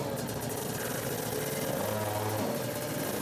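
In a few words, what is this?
motorcycle engine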